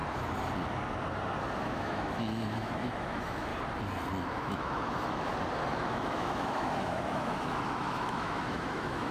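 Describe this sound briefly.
Road traffic noise.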